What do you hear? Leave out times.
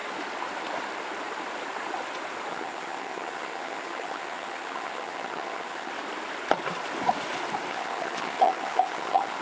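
Shallow river flowing steadily over stones.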